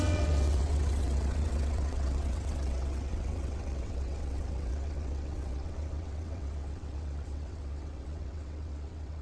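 1915 Model T Ford's four-cylinder engine running as the car drives away, a steady low rumble that fades as it gets farther off.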